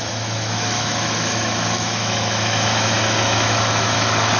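Santana Land Rover 4x4's engine running steadily under load as it wades through deep muddy water, with water splashing around the wheels; the engine note grows a little louder over the seconds.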